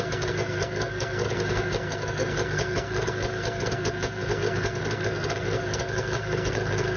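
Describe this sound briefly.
Arctic Cat snowmobile's two-stroke engine idling steadily.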